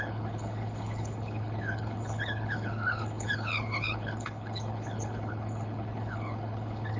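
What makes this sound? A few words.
vehicle engine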